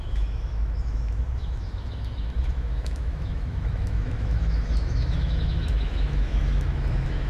all the mornings of the ... - jun 14 2013 friday 07:07
Maribor, Slovenia